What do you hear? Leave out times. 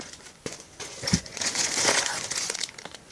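Clear plastic packaging crinkling and cardboard box flaps rustling as a package is unpacked by hand, in irregular crackly bursts.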